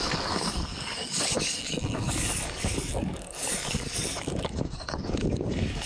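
Spinning reel being cranked, with scattered clicks and knocks; the loudest is a single sharp click about one and a half seconds in.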